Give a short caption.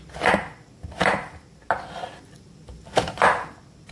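Kitchen knife cutting peeled bottle gourd on a wooden cutting board.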